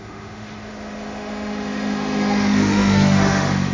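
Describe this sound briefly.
A motor vehicle passing by.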